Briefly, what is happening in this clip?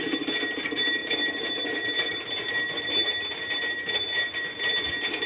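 Mechanical power press running continuously with an automatic-feed washer die, punching the washer and its centre hole in one stroke from steel strip, with rapid, steady strokes. A steady high whine runs over the stamping.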